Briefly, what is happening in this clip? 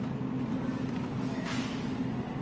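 Steady low hum of grocery-store freezer cases, a constant machine drone made of a few even low tones.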